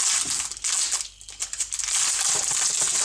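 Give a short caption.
Plastic bag crinkling and crackling as it is pressed and shifted on a cutting board.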